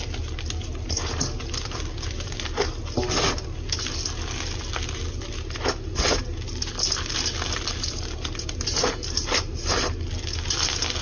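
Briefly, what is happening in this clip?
Hands crushing and squeezing dyed baking soda blocks in a bowl: irregular soft, dusty crunches as the blocks break into powder.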